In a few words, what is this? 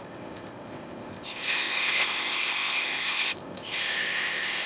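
aerosol spray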